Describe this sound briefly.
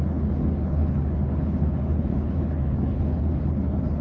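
Airplane cabin noise in flight: a steady, loud low rumble of the engines and rushing air, heard from inside the cabin.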